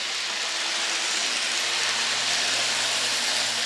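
Model train locomotive's Hobbytown of Boston motor and gear drive running steadily at full speed, its wheels rolling on the rails: a constant hum under an even hiss. It runs noisy, which the owner puts down to the Hobbytown of Boston drive and expects to ease as the motor runs in.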